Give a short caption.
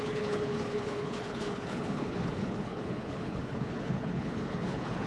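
BNSF double-stack intermodal train of well cars rolling past on curving track: a steady rumble of steel wheels on rail with clickety-clack.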